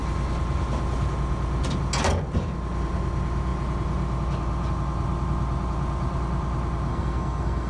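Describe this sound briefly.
Hyundai compact excavator's diesel engine running steadily.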